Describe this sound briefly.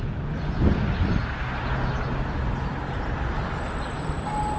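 Road traffic.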